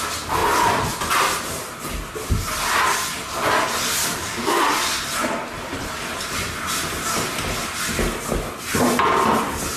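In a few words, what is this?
trowel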